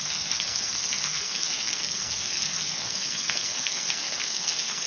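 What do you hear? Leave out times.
Waterfall running at a light flow, its falling water splashing onto rock in a steady hiss of many small drops.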